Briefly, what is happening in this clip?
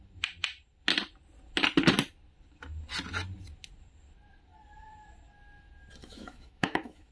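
Clicks, taps and rattles of hard toy play-food pieces and a wooden toy knife being handled against a wooden cutting board, in scattered single taps and quick clusters.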